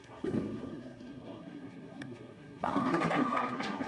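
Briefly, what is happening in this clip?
Bowling alley.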